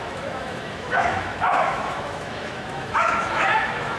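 Dog barking: four short barks in two pairs, the first pair just over a second in and the second about three seconds in.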